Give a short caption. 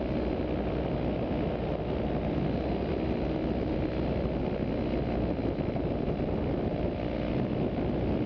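Paramotor engine and propeller running steadily at cruise power in flight, a constant, unchanging drone.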